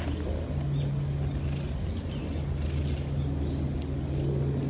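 Black cat purring while being stroked: a steady low purr that dips briefly with each breath, about every two seconds, with insects chirping faintly in the background.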